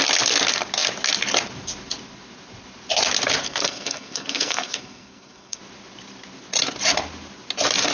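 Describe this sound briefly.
Plastic marshmallow bag crinkling as hands reach in and pull marshmallows out, in three separate spells of rustling, the first the longest and loudest.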